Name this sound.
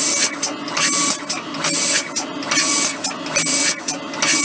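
spray gun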